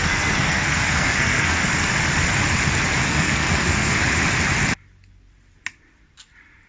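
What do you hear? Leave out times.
Waterfall.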